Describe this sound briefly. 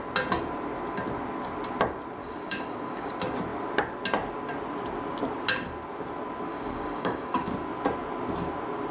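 A spatula knocking and scraping against a metal pot as tomatoes, onions and ginger are stirred in hot oil, with irregular sharp clinks over a steady frying sizzle.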